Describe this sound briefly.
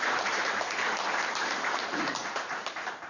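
An audience applauding.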